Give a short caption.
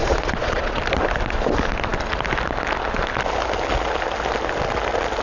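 Heavy rain falling on a plastic groundsheet.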